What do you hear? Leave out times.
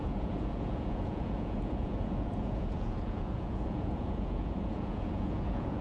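Steady low rumble of a moving car's engine and tyres on the road, heard from inside the car's cabin.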